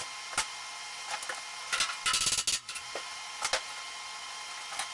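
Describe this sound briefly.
Welder laying tack welds along the seam of a steel lower-fender patch panel.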